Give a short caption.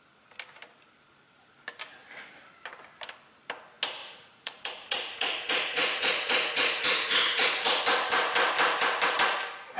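Hammer tapping on a socket to drive a new filter seal up into a 4L60E automatic transmission case. A few scattered light taps come first.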